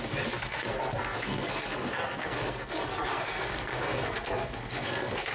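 Gloved hands pushing a sheathed electrical cable through a Romex clamp connector into a breaker panel: faint, irregular rubbing and rustling of the cable against the connector and the panel, with a few small clicks.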